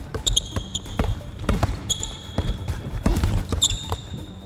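Basketball dribbled hard on a hardwood court, a thud roughly every half second, with short high sneaker squeaks four or five times as the players cut and slide.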